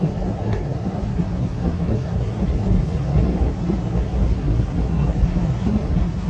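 Inside a new MBTA Red Line subway car running through the tunnel: a steady, loud low rumble of the train on the rails, with a faint click about half a second in.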